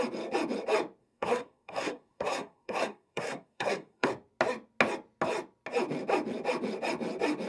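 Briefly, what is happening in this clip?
A wood file rasping across wood.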